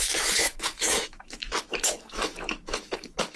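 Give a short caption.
Close-miked chewing of a mouthful of sauce-soaked rice wrapped in roasted seaweed: wet smacking mouth sounds with many quick, irregular clicks and crunches.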